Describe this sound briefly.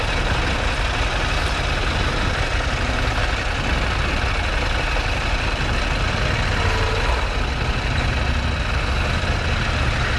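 Motorcycle engine running steadily, a continuous low rumble under a dense, even rushing noise.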